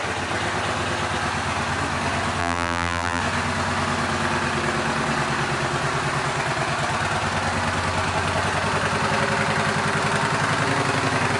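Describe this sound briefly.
2014 Yamaha Bolt R-Spec's air-cooled 942 cc V-twin motorcycle engine idling steadily.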